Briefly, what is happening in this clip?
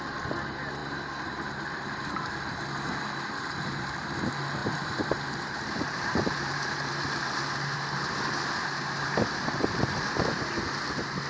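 Motorboat engine running steadily under way, with water and wind rushing past the boat.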